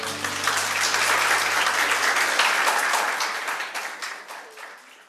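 A group of people applauding, the clapping full in the middle and fading away over the last two seconds.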